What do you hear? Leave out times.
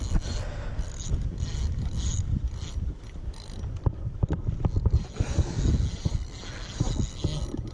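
Spinning reel being cranked close up, its gears whirring with many small clicks as line is wound in.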